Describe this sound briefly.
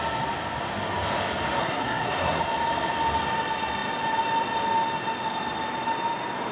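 Guangzhou Metro Line 3 train running into the station, a loud steady rumble with a high whine held nearly level throughout.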